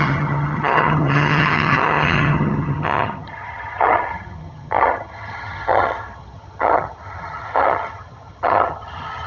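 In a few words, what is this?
model locomotive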